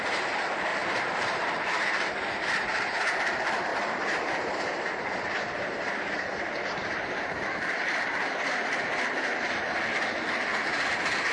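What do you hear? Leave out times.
Running noise of a moving steam-hauled passenger train heard from inside a carriage: a loud steady rush with wheels clicking rapidly over rail joints.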